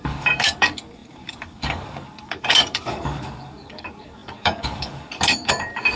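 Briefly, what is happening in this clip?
Metal clanks and clinks from a narrow-gauge railway coupling being worked by hand, a dozen or so sharp knocks at uneven intervals.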